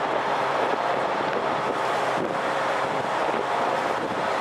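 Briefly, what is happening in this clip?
Class 67 diesel-hauled passenger train moving slowly along the platform: a steady rumble of engine and wheels with a faint held engine hum.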